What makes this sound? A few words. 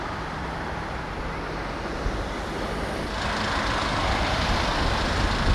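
road traffic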